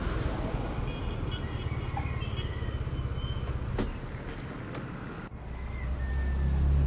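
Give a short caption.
Street traffic: a steady low rumble of passing vehicles.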